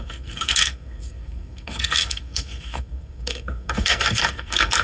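Small silver jewelry pieces (chains, earrings, a pendant) clinking lightly as fingers pick through a pile of them, a few scattered clicks with a denser run of small clinks near the end.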